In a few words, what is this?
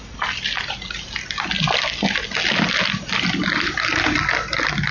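footsteps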